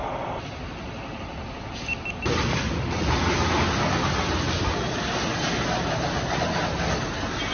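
Pressure washer spraying a motorcycle: a loud, steady hiss of the water jet that starts abruptly about two seconds in, after a quieter mechanical running sound while the bike lift is raised.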